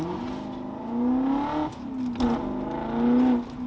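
E39 BMW M5's 4.9-litre V8 running through a straight-piped exhaust, heard from inside the cabin while accelerating on the highway. The engine note climbs at first, then holds and pulls steadily, with a brief dip in pitch about halfway before rising again.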